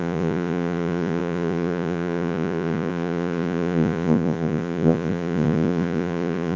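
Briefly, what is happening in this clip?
Engine generator powering induction stripping equipment, running with a steady hum.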